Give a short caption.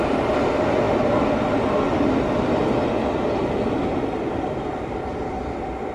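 Passenger train of coaches rolling past behind steam locomotives.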